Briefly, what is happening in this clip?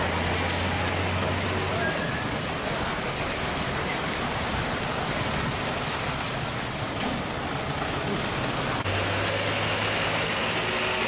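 Heavy diesel trucks driving past close by: a deep, steady engine drone with tyre and road noise, swelling as each truck passes.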